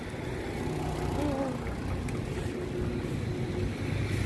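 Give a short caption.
Wind rumble and road noise on a phone microphone moving with a bicycle.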